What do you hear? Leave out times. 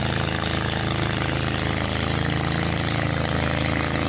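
Small river boat's outboard motor running steadily under way, a loud even drone with a buzzing edge.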